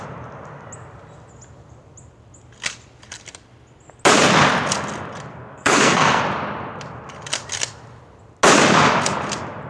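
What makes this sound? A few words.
shotgun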